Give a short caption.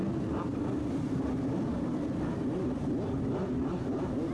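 Several two-stroke stand-up jet skis running hard on the water, their engine note rising and falling as the riders carve and spin.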